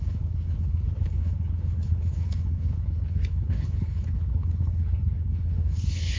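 A steady, low engine drone with a fast even pulse runs throughout, with a few light clicks now and then. About six seconds in, a loud hiss sets in and keeps going, like food sizzling in hot oil in a wok.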